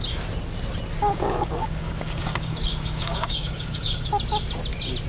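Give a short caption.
Backyard hens (Buff Orpington and Golden Laced Wyandotte) clucking and calling now and then in the grass.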